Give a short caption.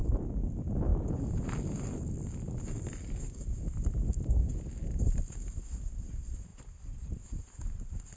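Wind buffeting the microphone.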